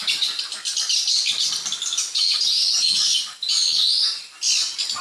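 Dense, rapid twittering chirps of edible-nest swiftlets, a swiftlet call-sound track of the kind played from a swiftlet house to lure the birds in to nest. The chirping runs on with only brief dips.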